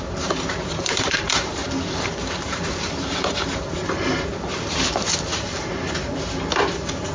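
Hands pressing potting soil down around a transplanted seedling in a plastic pot: faint scratchy rustling of soil with a few sharp clicks and taps, several together about a second in and a louder single click about six and a half seconds in.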